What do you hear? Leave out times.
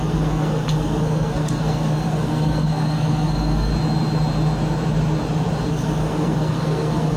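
Small electric circulation pump running steadily, its motor giving a constant low hum as it drives water through the tubing of an ultrasonic tank, with a few faint ticks.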